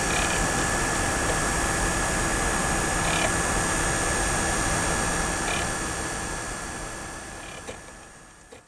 Computer - Laptop - CD - Spin up
Laptop CDROM drive spins up, spins down, resets head, spins up again, and reads disk.
computer, spinup, laptop